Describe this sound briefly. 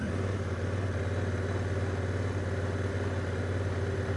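Honda Africa Twin's parallel-twin motorcycle engine running as the bike works through deep ruts on a gravel road.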